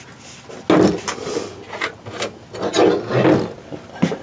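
Knocks and scrapes of tools being handled and set down on a table, including a metal paint-mixing paddle being laid down. A handful of separate knocks, the loudest about a second in and again around three seconds in.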